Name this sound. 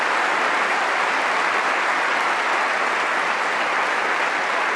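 applause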